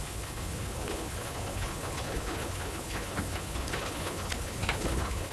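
Rain falling on a window pane, very faint: scattered, irregular light ticks of drops over a soft hiss.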